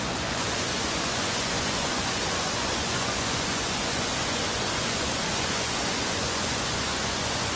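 Waterfall rushing steadily: white water pouring down a rock cascade into a river pool, a constant even hiss of falling water.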